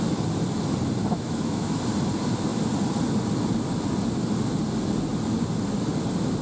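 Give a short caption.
Steady cabin noise inside a Boeing 757-200 on approach with flaps extended: an even rush of engine and airflow noise, heaviest in the low range, with no changes.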